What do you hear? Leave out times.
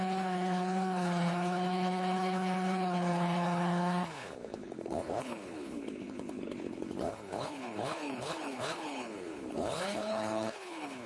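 Loud ported two-stroke chainsaw with an opened-up muffler cutting a log at full throttle. Its engine note holds steady under load, cleaned up and pulling hard, with a few brief dips.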